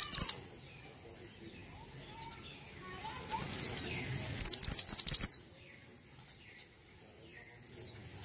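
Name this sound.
minivet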